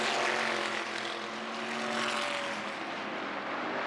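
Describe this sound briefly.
A field of dirt-track race cars circling at racing speed, the engines loud and steady, swelling and fading with wavering pitch as cars go past.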